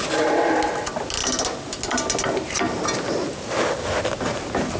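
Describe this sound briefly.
Hand ratchet on a brake caliper bracket bolt, clicking faintly in short runs between pulls as the bolt is loosened, with a few louder metal clicks.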